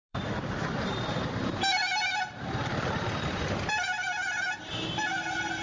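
Busy street traffic: engine and road noise cutting in suddenly just after the start, with repeated vehicle horn blasts about two seconds in, about four seconds in, and again from about five seconds in.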